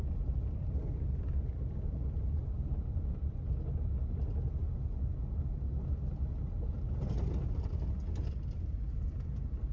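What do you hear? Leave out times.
Car driving on a rough gravel track, heard from inside the cabin: a steady low rumble of engine and tyres on gravel.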